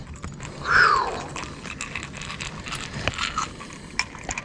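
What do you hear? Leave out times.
Close-up clicks and rattles of fishing pliers working a crankbait's hooks out of a northern pike's mouth.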